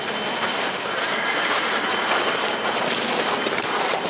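A horse's hoofbeats on sand arena footing, faint against a steady background hiss of outdoor noise, with a brief sharp click shortly before the end.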